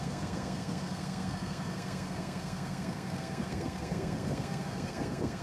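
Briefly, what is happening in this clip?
Kubota M59 backhoe loader's four-cylinder diesel engine idling steadily.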